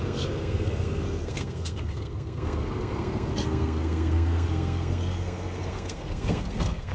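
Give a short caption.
Cummins 12-valve diesel with compound turbos pulling under load, heard from inside the truck's cab as a steady deep drone.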